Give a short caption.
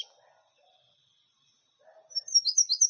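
Songbird singing.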